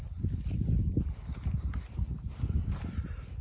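A small songbird singing two short runs of high, quickly falling notes, about a second apart at the start and again near the end, over a gusty low rumble. A single sharp click sounds about midway.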